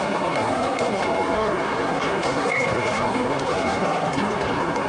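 Steady drone of an express passenger boat's engines under way, with a few light clicks and a short high chirp about two and a half seconds in.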